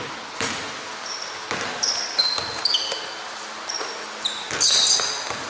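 Basketballs bouncing on an indoor court: irregular sharp thuds with a hall's echo, mixed with short high-pitched sneaker squeaks on the floor, loudest a little before five seconds in.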